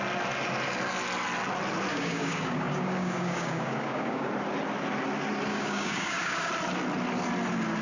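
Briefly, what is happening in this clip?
Several sports prototype and GT race cars passing at speed one after another, their overlapping engine notes rising and falling as each goes by.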